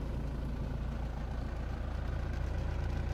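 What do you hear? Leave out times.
Tractor engine running steadily, driving a PTO-mounted self-priming roller water pump as it pumps water.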